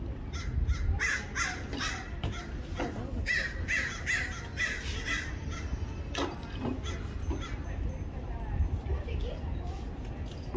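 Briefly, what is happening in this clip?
Harsh, evenly repeated animal calls in two runs.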